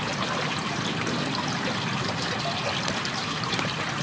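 Steady trickling and lapping of pond water as a swimmer moves through it, pushing a floating raft.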